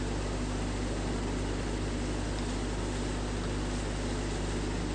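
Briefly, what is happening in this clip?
Steady room tone: a low, even machine hum with a hiss underneath, and no distinct handling sounds.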